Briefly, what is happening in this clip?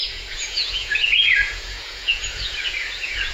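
Many songbirds calling over one another with short chirps and whistles.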